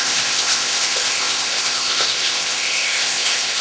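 Roman artichokes sizzling steadily in oil and water in a frying pan, halfway through their cooking, as they are being turned.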